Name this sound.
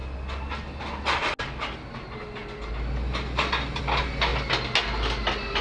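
footsteps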